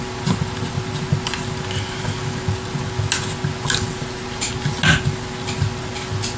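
Scattered small clicks and taps of hands working on a plastic portable radio-cassette speaker case as it is put back together, with one sharp, louder click about four and a half seconds in, under a faint steady hum.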